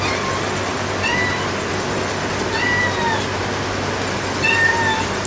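A cat meowing repeatedly: four short meows about a second and a half apart. The longest comes about two and a half seconds in and the loudest about four and a half seconds in.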